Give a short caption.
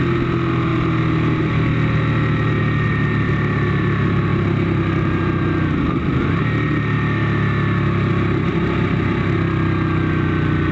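Motorcycle engine heard from onboard at track speed, its revs rising and falling again and again as the rider accelerates and slows for corners, over a steady rush of wind.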